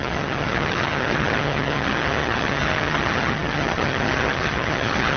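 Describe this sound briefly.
Windstorm gusts buffeting torn polyethylene greenhouse sheeting: a loud, continuous rushing and flapping that swells and eases with each gust, with heavy wind noise on the microphone.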